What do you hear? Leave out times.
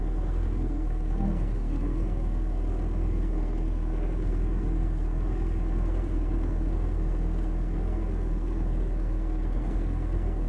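A small boat's motor running steadily at low speed.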